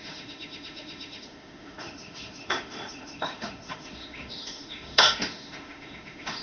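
Kitchen utensil scraping and clinking against a dish, with a quick rattle near the start and a few sharp knocks, the loudest about five seconds in.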